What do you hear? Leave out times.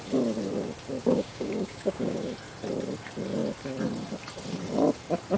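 Portuguese Water Dog puppies play-growling as they wrestle.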